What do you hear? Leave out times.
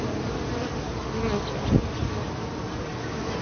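A colony of European honey bees (Apis mellifera) buzzing in a steady mass around an open hive box whose frames are exposed, with single bees wavering in pitch as they fly past.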